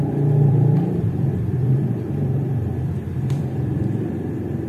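Steady low engine-like hum that swells and eases slightly.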